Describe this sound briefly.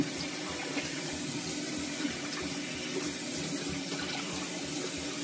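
Bathroom sink tap running steadily into the basin as water is splashed onto the face.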